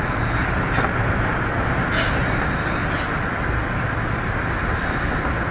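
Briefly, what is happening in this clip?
Osaka Metro Sennichimae Line subway train running through a tunnel, heard from inside the leading car: a steady rumble of wheels and running gear on the rails.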